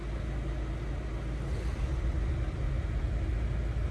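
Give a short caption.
Steady low rumble of a car driving, heard from inside the cabin, with tyre noise from a wet, slushy road.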